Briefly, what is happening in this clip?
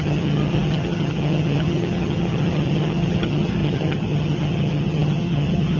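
Steady hum of machinery running at a constant speed, with a few faint metal clicks.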